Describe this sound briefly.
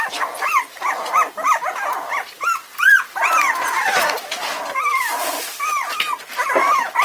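Four-week-old Parson Russell Terrier puppies whining, many short high-pitched calls overlapping and bending up and down in pitch.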